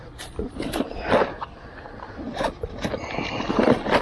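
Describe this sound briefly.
Close handling noises: rustling and scraping of clothes and gear and footsteps on grass, with a person breathing.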